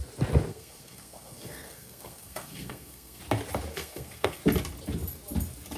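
Banana pancake batter frying in a pan. Two loud knocks about a second apart come as the recording phone is handled and set down, then a run of light clicks and taps from about three and a half seconds in.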